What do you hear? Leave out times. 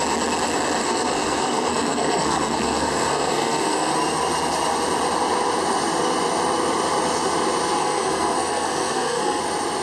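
Korail diesel-electric locomotive hauling a Mugunghwa passenger train away from the platform.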